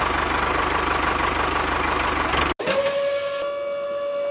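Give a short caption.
Small motor of a model tractor's auger attachment running as the auger bores holes in sand. A steady high whine alternates with louder, rougher stretches, and the sound cuts off abruptly several times.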